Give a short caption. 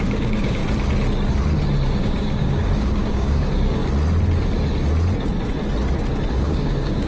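A motor running steadily and loudly, with a low hum and a fast, even beat.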